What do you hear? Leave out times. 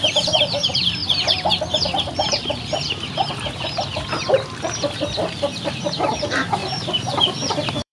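A crowd of ducklings peeping rapidly and without pause as they feed.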